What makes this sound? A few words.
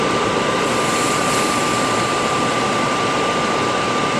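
small motor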